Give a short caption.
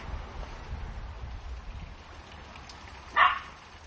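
Small dog yapping in play.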